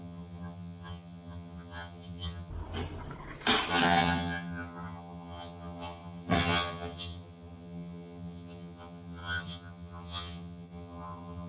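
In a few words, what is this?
squishy toy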